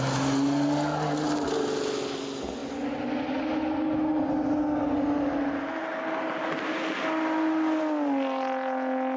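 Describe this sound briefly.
Lotus Exige 410 Sport's supercharged 3.5-litre V6 driven hard past the roadside. The revs climb and drop repeatedly through gear changes across several separate passes.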